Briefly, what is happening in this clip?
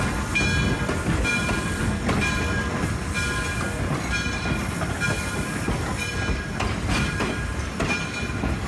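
Frisco 1630, a 2-8-0 steam locomotive, and its passenger cars rolling slowly past at close range as the train pulls into the station: a steady rumble of wheels and running gear.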